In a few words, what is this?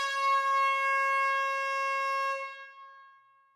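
air horn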